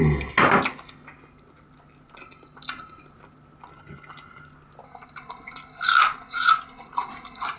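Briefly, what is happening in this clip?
Close-miked chewing and crunching of pizza, in scattered short bouts.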